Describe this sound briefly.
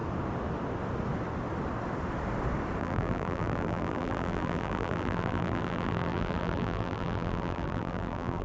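Steady rush of tyre and wind noise from a car driving along a road, with no distinct events.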